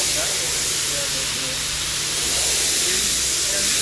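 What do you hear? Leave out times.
Single-disc rotary floor machine running steadily as its pad scrubs shampoo foam into a wet wool rug: a steady hum over a constant wash of noise.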